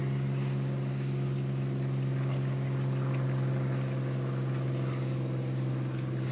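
Steady, unchanging drone of an engine idling at a constant speed.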